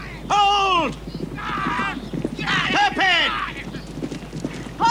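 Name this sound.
horse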